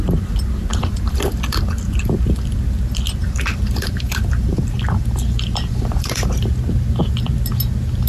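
A cat eating from a raised ceramic bowl: small irregular clicks and crunches of chewing, with one sharper click about two-thirds of the way through.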